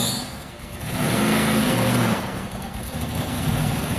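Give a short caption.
Rock bouncer buggy's engine revving hard on a hill climb.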